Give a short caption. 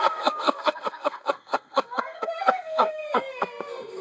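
A person laughing hard and high-pitched in quick, rapid pulses that keep going without a break, the pitch sliding slowly lower as the fit goes on.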